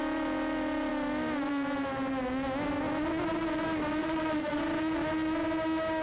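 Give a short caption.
Walkera Runner 250 quadcopter's brushless motors and propellers whining loudly and steadily, heard close up through its onboard camera.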